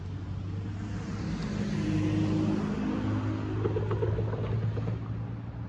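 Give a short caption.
A road vehicle passing on the street.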